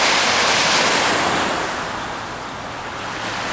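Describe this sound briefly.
Atlantic surf breaking over a rocky shore. Two waves rush in and wash back out.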